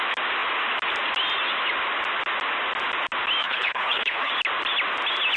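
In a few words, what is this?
bald eaglet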